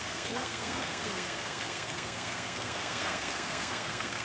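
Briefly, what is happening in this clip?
Water splashing and churning steadily as two elephants wade and spar in a deep pool, throwing up spray.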